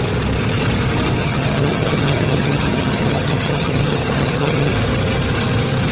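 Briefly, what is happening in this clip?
Boeing B-29 Superfortress's Wright R-3350 radial piston engines idling on the ground with propellers turning: a loud, steady, deep drone.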